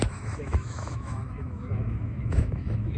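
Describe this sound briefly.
Phone being moved and covered while recording, its microphone picking up handling knocks and rubbing.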